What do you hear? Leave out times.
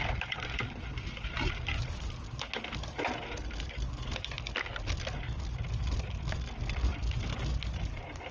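Riding a bicycle along a concrete road: a steady low rumble of wind and tyres, with scattered rattling clicks and knocks from the bike.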